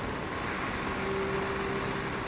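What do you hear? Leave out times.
Ducati Multistrada 950's L-twin engine holding a steady note at motorway cruising speed, under heavy wind rush on the microphone.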